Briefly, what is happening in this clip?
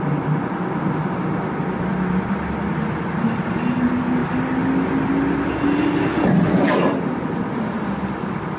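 Tugboat's diesel engines running steadily, heard from inside the wheelhouse, with two short hisses and a few sharp knocks.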